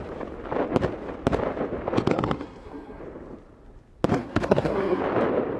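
Funke Funkenweide 25-shot, 30 mm firework battery firing: sharp bangs of shells going off, singly in the first second and in quick clusters about two seconds in and again about four seconds in. Between the bangs there is a fizzing crackle from the gold willow stars trailing down, which fades near the end.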